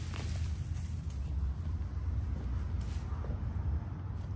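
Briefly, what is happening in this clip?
Garden loppers snipping through dry, dead plant stalks again and again at an uneven pace, with the rustle of the dry foliage being pulled away. A steady low hum runs underneath.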